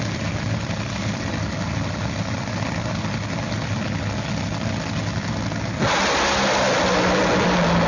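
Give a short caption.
Four nitro-burning drag racing cars at the starting line, their engines running with a loud, steady rumble.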